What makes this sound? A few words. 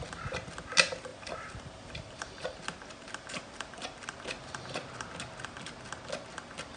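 clicking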